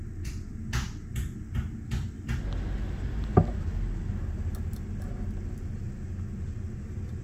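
Handling noise on a bench: a series of light clicks and taps from the screwdriver and the plastic subwoofer enclosure, then one sharp knock about three seconds in as the subwoofer driver is lifted out of the enclosure, with a few faint ticks after.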